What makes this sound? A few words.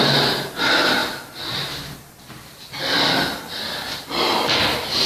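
breathing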